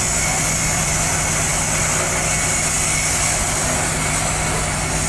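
Heavy vehicle engines idling steadily, a low hum with a steady hiss over it, from the mobile crane and fire engines standing at the scene.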